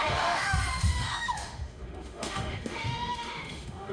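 Players shouting and exclaiming in high voices that rise and fall in pitch: one long outburst at the start and another shorter one about two and a half seconds in. Scattered thumps of feet on the court come through beneath them, in the echo of a large gym hall.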